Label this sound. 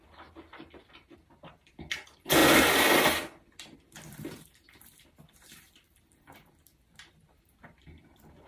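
slurping noodles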